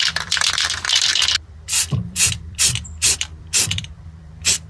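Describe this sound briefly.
Aerosol can of primer being shaken.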